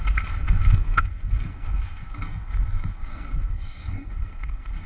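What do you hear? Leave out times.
Downhill mountain bike ridden fast over a rough dirt trail: wind buffeting the helmet camera's microphone over the rumble of the tyres, with frequent sharp clicks and knocks as the bike rattles over roots and rocks.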